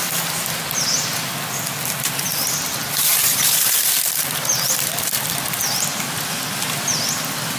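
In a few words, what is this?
leaves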